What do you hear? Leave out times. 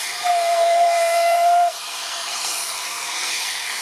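Steam tank locomotive 51456 starting away with its train.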